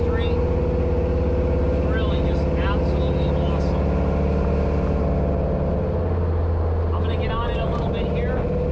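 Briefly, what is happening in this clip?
A custom 1976 Ford Bronco's 351 Windsor V8 running as it drives along the road, heard from inside the cab.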